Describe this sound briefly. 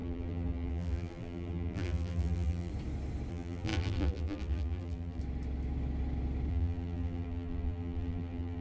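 City bus engine rumbling steadily, heard from inside the cabin, with bursts of compressed-air hiss.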